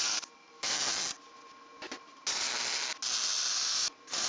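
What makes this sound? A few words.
welder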